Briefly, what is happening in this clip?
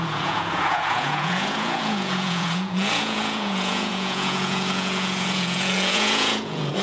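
Drift car engine revving hard, its pitch rising and falling again and again with the throttle, over the hiss of sliding, squealing tyres.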